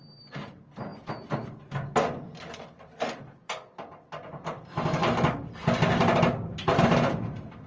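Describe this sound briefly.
Ryobi One+ cordless drill driving in the screws that hold the furnace blower assembly in place.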